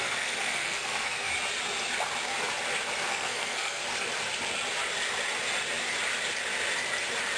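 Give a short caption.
Bathroom sink faucet left running, water streaming steadily into the basin.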